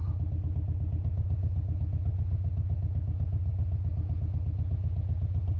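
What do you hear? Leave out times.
Car engine running, heard from inside the cabin as a steady low rumble with a fast, even pulse, while the car creeps along in slow traffic.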